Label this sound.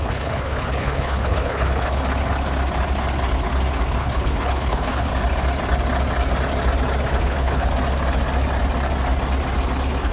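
truck engine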